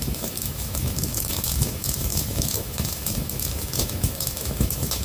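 Small fire of dry twigs and brush crackling faintly, with irregular sharp snaps and pops, several a second.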